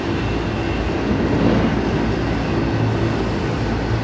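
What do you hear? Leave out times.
Double-stack intermodal freight train rolling slowly past: steady rumble of the well cars' wheels on the rails.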